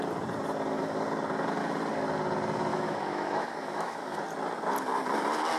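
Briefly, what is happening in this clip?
Engine and 27x12 propeller of a giant-scale RC Extra 330SC aerobatic plane running steadily.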